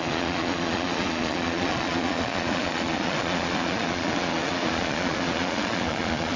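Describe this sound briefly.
Red Rock Falls, a waterfall cascading over rock ledges into a pool, giving a loud, steady rush of falling water.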